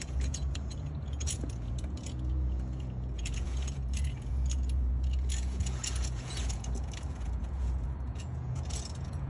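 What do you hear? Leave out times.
Steel tire chains clinking and rattling in quick irregular clicks as the links are handled and a lever load binder pulls a spring tensioner's chain tight on a large tractor tire. Underneath runs a steady low rumble.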